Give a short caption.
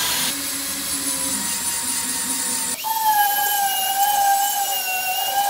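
Angle grinder running and grinding the rusty steel of an axe head, a steady high whine over a gritty hiss.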